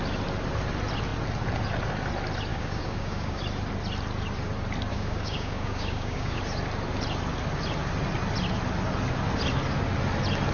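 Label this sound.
footsteps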